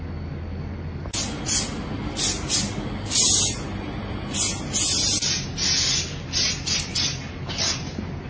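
Aerosol hairspray can sprayed onto a man's short hair in about a dozen short hisses, starting about a second in, a few of them held longer.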